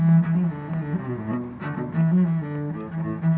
Place du Capitole, Toulouse, France - Cellist Play
Cellist Play Wirth background Sound
Worker Cleaning Facade Building, car trafic
captation : zoom h4n
France métropolitaine, France, 27 April 2021, 09:30